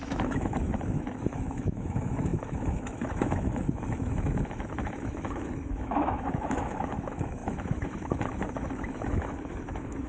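Electric mountain bike riding down a rough dirt trail: a steady rumble of tyres over roots and rocks with rapid knocks and rattles from the bike.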